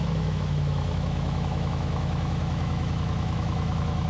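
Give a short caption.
Brabus-modified 2020 Mercedes-AMG G63's 4.0-litre twin-turbo V8 cold-started in Sport+ mode.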